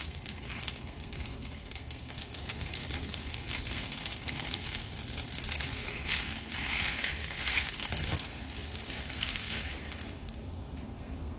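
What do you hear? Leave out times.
Bánh xèo, a thin rice-flour and turmeric crêpe, frying in oil in a non-stick skillet.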